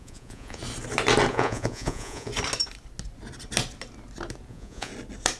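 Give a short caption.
Paper rustling and crinkling as a small printed paper record sleeve is folded and its crease pressed flat with a metal ruler, with several sharp clicks and taps.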